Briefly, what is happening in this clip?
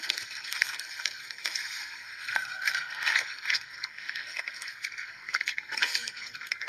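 Hands squeezing and crumbling soft red dirt in water, giving an irregular wet crackling and squishing, louder in a few spurts.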